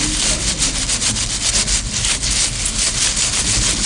Soundscapes > Nature
Leaves Rustling
Foley sound made by rubbing crumpled paper balls against one another
Leaf-rustle, bush-rustling, leaves